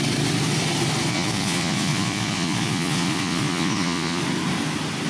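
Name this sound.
traffic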